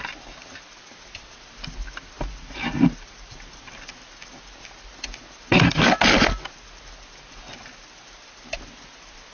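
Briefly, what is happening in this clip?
Ice tools and crampons striking into frozen-waterfall ice during a climb.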